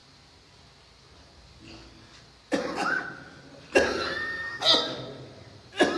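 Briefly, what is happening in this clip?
A person coughing.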